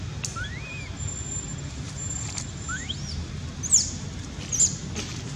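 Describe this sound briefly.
Baby macaque squeaking: a few short rising whistle-like squeaks.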